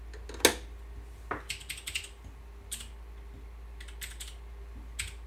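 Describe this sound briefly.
Keystrokes on a computer keyboard, typed in short irregular runs.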